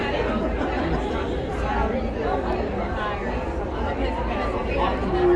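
Background chatter of many people talking at once in a large hall, a steady hubbub of overlapping conversations with no single voice standing out.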